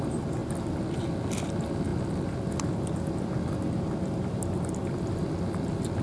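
Two cats chewing wet food from plastic trays: scattered small clicks and smacks of eating over a steady low background rumble.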